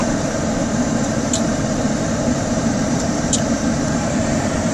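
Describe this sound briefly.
Steady cabin noise of a car driving slowly: engine and tyre noise heard through closed windows, with a few faint ticks.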